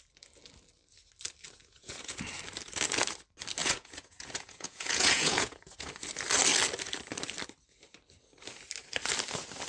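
Wrapping paper crinkling and tearing as a gift is unwrapped by hand, in several bursts with short pauses between.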